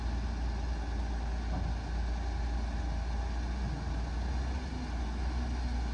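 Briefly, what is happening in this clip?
Cummins ISC 8.3-litre inline-six diesel of a 1998 Ford LT8501 dump truck running with a steady low rumble.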